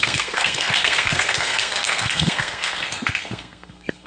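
Audience applauding, a dense patter of claps that thins out and stops about three and a half seconds in.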